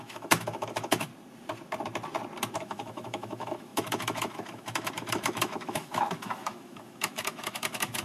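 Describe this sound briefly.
Continuous typing on a mechanical keyboard fitted with silent 'peach' switches, giving soft, muffled keystrokes.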